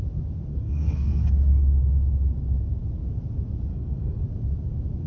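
Low, steady rumble that swells between about a half and two and a half seconds in, with a brief faint hiss about half a second in.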